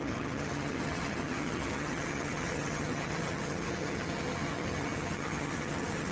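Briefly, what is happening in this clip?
Industrial pulverizer grinding plant running: a loud, steady machine drone of the mill, its drive motor and air blower, with a constant low hum and a few steady tones that do not change.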